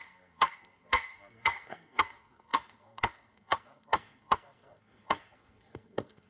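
A wooden club striking the back of a froe blade to drive it down through a board and split it: a steady series of sharp knocks, about two a second, each with a short metallic ring. The strikes get lighter and more spaced near the end.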